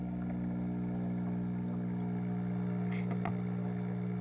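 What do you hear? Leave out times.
Steady electric hum of an aquarium pump motor, heard through the water inside a waterproof camera housing.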